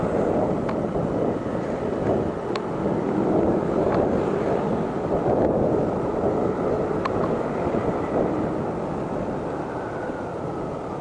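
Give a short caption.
Steady rush of wind on the microphone and road noise from riding an electric scooter through city traffic, with the engines of nearby cars and motorcycles mixed in.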